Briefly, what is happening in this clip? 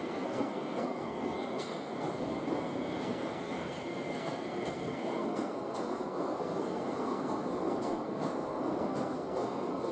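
Keio 5000 series electric train rolling slowly past at close range: a steady rumble of wheels on rail with scattered clicks over the track. A thin, high-pitched wheel squeal comes and goes several times.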